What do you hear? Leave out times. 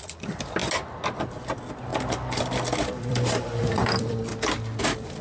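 Screwdriver scraping and prying inside a rusted steel Yamaha XV535 motorcycle fuel tank, with irregular metal clicks and knocks as the cut-out base, crusted with rust and flaking old tank sealer, is worked loose.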